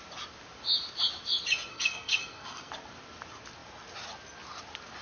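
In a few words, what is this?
grackle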